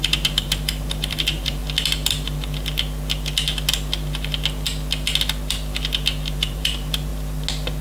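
Panasonic GH5's rear control dial clicking through menu items, in quick runs of small sharp clicks with short pauses between runs.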